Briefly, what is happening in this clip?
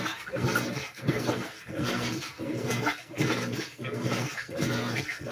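Whirlpool WTW4816 top-load washer in its rinse stage.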